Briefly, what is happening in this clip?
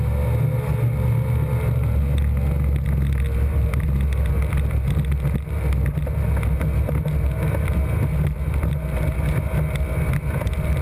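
Mercury 2.5-litre EFI V6 two-stroke outboard running hard on a race boat, heard close from onboard, with rushing water and wind.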